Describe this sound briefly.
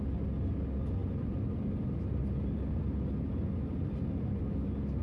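Inside the cabin of an Airbus A319-111 climbing after takeoff: its CFM56-5B turbofan engines and the airflow make a loud, steady noise with a few faint steady tones over it.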